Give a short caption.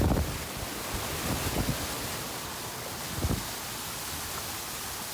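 Flood water churning and splashing against the wheels and underbody of a Renault Kangoo Z.E. electric van as it drives through knee-deep water.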